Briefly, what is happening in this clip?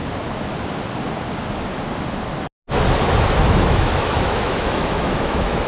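Steady rushing noise of wind outdoors.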